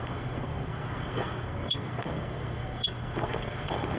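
Monitor 4 Geiger counter giving two short, high chirps about a second apart, each marking a single detected radiation count. Faint steps and rustles on wood-chip mulch are heard underneath.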